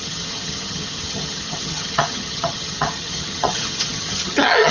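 Shredded jackfruit sizzling in a frying pan on a gas stove while a wooden spoon stirs it, with a few sharp taps of the spoon against the pan. A brief loud burst of noise comes near the end.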